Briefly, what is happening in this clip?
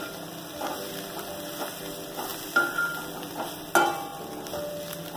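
Sliced onions and freshly added ground spices frying in oil in a metal kadai, sizzling steadily while a metal spatula stirs and scrapes through them.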